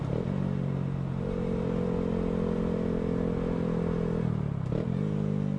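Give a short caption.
2020 Honda Grom's 125 cc single-cylinder engine running under way at a steady pitch.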